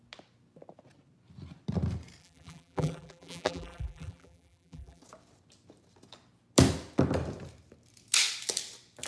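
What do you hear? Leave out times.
Hammer driving the nails of wooden carpet tack strip into the subfloor along a wall. Runs of several sharp strikes come one after another, with short pauses between the runs.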